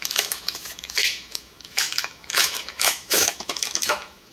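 Foil wrapper of a Pokémon booster pack crinkling in a string of short rustles as the cards are pulled out of it, stopping shortly before the end.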